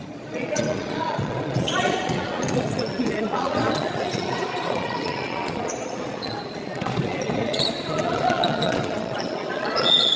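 A basketball being dribbled on a hardwood gym floor during a game, with players' and spectators' voices echoing in a large hall.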